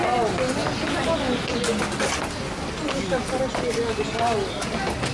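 Indistinct voices of people talking, with a few sharp clicks or taps among them.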